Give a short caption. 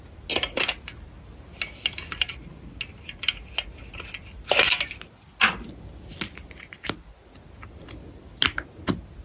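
Slime being worked by hand. Scattered sticky clicks and pops come first.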